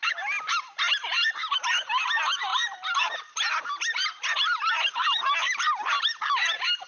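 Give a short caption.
Several dogs barking and yelping at once in a dense, unbroken din.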